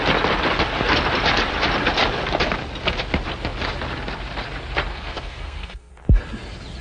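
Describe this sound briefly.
Several horses' hooves clattering over rocky, brushy ground: a dense run of irregular knocks over a steady hiss.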